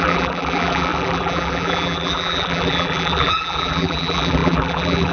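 Busy city street traffic noise, with car and truck engines running steadily.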